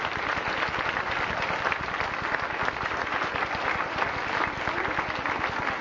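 Large audience applauding, many hands clapping at once in a dense, even patter.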